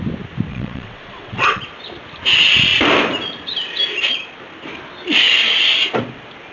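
Climbing on hanging wooden pole-stick grips: a sharp wooden knock about one and a half seconds in, then two short hissing bursts of forced breath near three and six seconds as the climber hangs and pulls up.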